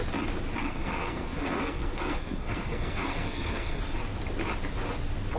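A person chewing potato crisps with the mouth closed: a run of soft, irregular crunches.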